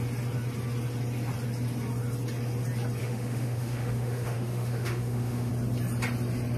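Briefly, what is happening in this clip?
Wall-mounted reverse osmosis water filter system running: a steady low hum with water hissing through it and a few faint ticks.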